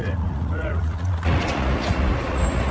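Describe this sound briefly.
Outdoor background noise: a steady low rumble with a few faint clicks and some short wavering chirps.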